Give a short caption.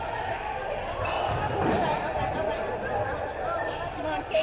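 A basketball bouncing on the gym floor during live play, with the voices of spectators and players echoing in a large gym.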